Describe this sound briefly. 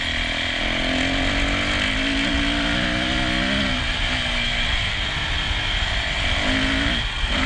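Dirt bike engine riding on a trail, revving up and easing off again and again, its pitch climbing in sweeps as it pulls through the gears, over a steady rushing hiss.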